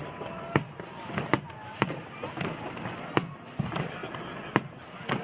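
Aerial firework shells bursting overhead: a string of sharp bangs at irregular intervals, roughly one every half second to a second and a half.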